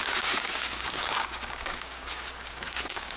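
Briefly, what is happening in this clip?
Aluminum-faced self-adhesive weather-sealant tape being peeled off its backing and pressed down by hand.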